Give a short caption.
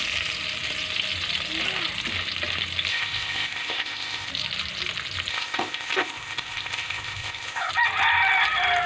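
Garlic and ginger sautéing in hot oil, a steady sizzle with the clicks and scrapes of a spatula stirring the pan.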